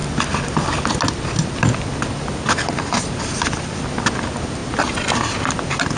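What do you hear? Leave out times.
Irregular light clicks and taps of an LED arrow circuit board being pressed and fitted into a plastic car side-mirror housing, with a few sharper clicks among them.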